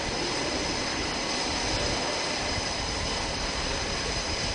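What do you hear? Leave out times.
Jet aircraft engines running on an aircraft carrier's flight deck, a steady noise.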